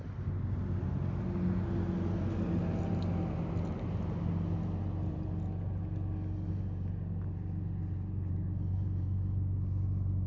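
Ferrari 430 Scuderia's 4.3-litre flat-plane V8, fitted with aftermarket headers and exhaust, running steadily at low revs.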